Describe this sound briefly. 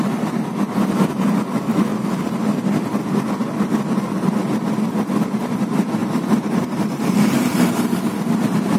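Inside a moving car's cabin: steady engine and tyre noise while driving on a paved road.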